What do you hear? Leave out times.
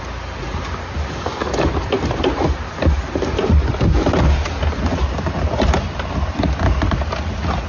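A car's plastic center console being worked loose and lifted by hand: irregular clicks, knocks and rattles of trim.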